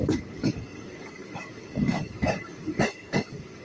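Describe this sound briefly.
Express train's wheels clattering over rail joints, heard from the open coach doorway.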